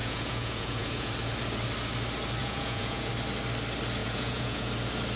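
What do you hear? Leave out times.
John Deere tractor engine running steadily under load, driving a Punni B2B paddy thresher as it threshes.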